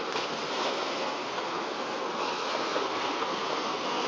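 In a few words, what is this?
water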